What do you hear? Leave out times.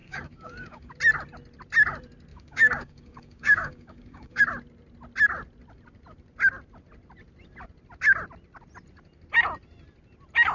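Grey francolin calling.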